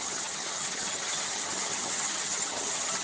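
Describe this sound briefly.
A 2 hp electric centrifugal pump running steadily, its discharge pouring a strong jet of water into a tank: a continuous rushing splash of water with the pump running under it.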